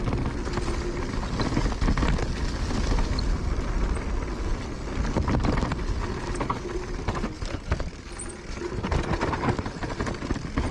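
Mountain bike ridden over a rough dirt trail: constant tyre and trail noise with frequent rattles and knocks over bumps, and wind rumbling on the microphone.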